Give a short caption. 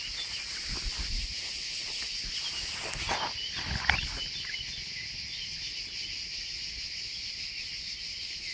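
Steady high-pitched insect chorus of meadow crickets or grasshoppers.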